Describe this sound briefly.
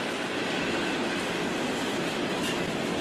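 Freight train of covered hopper cars rolling past at speed, steel wheels clacking over the rail joints.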